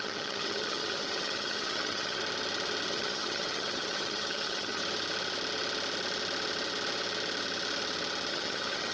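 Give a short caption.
8 mm film projector running steadily during digitization: an unbroken mechanical whirr from its motor and film transport.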